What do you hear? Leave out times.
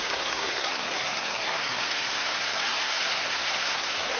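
Steady wind rush and road noise on a camera mounted on a Suzuki SV650 motorcycle cruising at highway speed, with the engine faint beneath it.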